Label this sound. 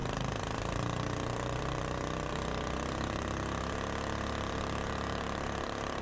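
mud motor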